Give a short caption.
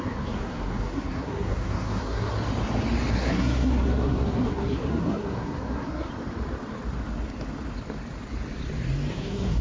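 Cars driving past on a street.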